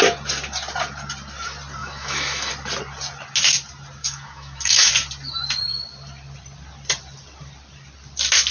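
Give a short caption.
Metal cooking pots clanking on the floor and water splashing as peeled potatoes are washed by hand in a metal pot, with a long stretch of splashing or pouring.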